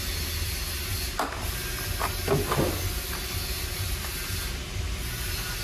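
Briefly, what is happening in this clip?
Steady workshop hiss and faint hum, with scattered clicks and knocks as brackets and covers are handled and unclipped in a car's engine bay.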